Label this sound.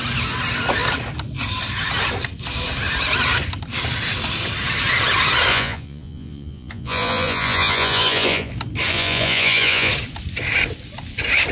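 RC truck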